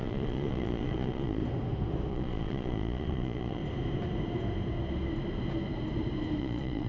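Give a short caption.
A Stockholm metro train pulls into an underground station.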